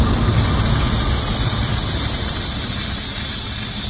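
Electric arc welding on a steel conveyor frame: a steady hiss.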